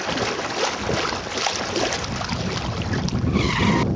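Small lake waves lapping and splashing, with wind buffeting the microphone in a low rumble that grows stronger after about a second.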